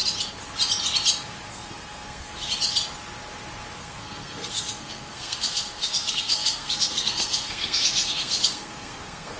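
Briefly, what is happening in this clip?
Barn swallows twittering.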